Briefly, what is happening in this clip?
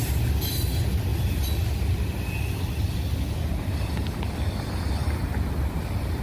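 Freight cars of a long freight train rolling past with a steady low rumble, near the tail end of the train.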